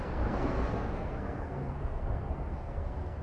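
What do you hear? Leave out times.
Steady low rumble of traffic crossing the concrete road bridge overhead, heard from underneath.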